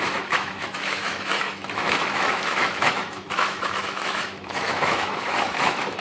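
Plastic zip-top freezer bags rustling and crinkling irregularly as small filled bags are handled and packed into a larger one.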